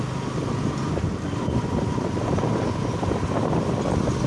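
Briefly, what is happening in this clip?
Motorcycle riding along a rough road: the engine runs steadily under road and traffic noise.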